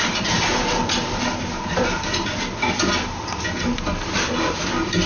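Raccoon climbing a wooden ladder frame: a run of short scratches, scrabbles and light taps of its claws and feet on the wooden rungs and boards.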